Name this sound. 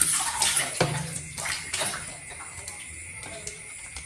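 pouring water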